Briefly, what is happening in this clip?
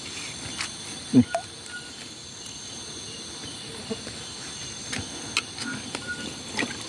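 Night insects chirring steadily in a high band.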